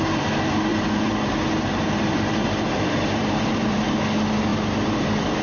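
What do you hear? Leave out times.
Tractor engines and a trailed forage harvester running steadily while chopping maize and blowing it into a trailer alongside, an even, unbroken machine noise with a constant engine hum.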